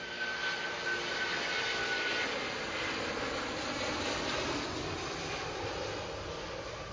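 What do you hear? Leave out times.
Airbus A330-300's twin Rolls-Royce Trent 700 turbofans at takeoff thrust as the jet rolls down the runway.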